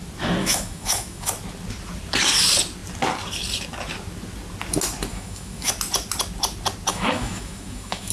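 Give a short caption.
Barber's scissors cutting sections of wet hair: a string of short, faint snips at irregular spacing.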